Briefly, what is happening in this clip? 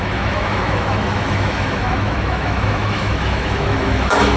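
Thin plastic takeaway container and its bag being unwrapped and the clear lid opened.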